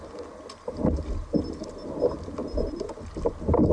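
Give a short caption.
Sea water sloshing and slapping against a fishing kayak's hull, with irregular low knocks and splashes.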